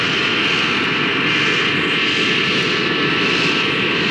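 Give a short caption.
Jet airliner's turbine engines running steadily: a constant high whine over a low rumble, unchanging throughout.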